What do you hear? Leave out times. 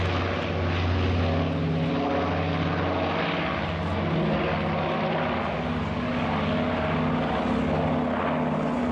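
Nord Noratlas's two Bristol Hercules radial engines and propellers running steadily as the aircraft flies past overhead, a loud continuous sound whose pitch wavers slightly as the two engines beat against each other.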